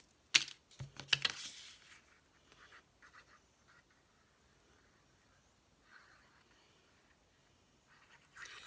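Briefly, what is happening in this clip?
Paper rustling and crinkling as sheets are handled and laid on a cutting mat.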